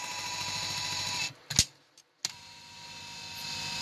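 Electric motor of a restored 1975–76 Cadillac Eldorado power seat mechanism running steadily as it lowers the front of the seat, then cutting off about one and a half seconds in. A single sharp click follows. About a second later the motor starts again to drive the seat forward along its tracks, growing gradually louder.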